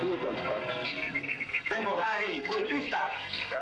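Birds chirping in the background under voices talking, from an old film soundtrack.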